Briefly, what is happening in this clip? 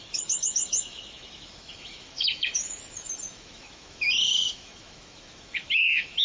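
Songbirds singing: a run of short high chirps and quick trills, phrase after phrase with brief pauses between.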